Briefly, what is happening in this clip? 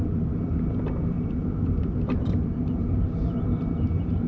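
Steady low rumble with a faint low hum underneath and a few light ticks, with no voice.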